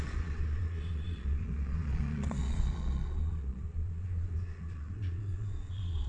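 A steady low background rumble, with a couple of faint light clicks.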